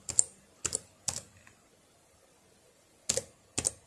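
Computer keyboard keys pressed one at a time: five separate keystrokes, three in the first second and a half, then a pause, then two more near the end.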